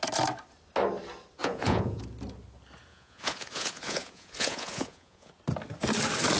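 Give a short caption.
Handling noise: several knocks and a thump as a chainsaw is set down on a steel deck.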